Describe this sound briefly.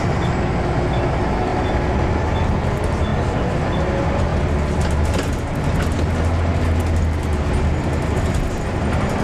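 Ulsterbus Scania Solar single-decker bus heard from on board.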